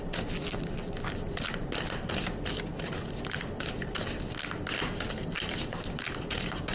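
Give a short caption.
A deck of tarot cards being shuffled by hand: a continuous run of irregular soft clicks and flicks as the cards slide and slap against each other.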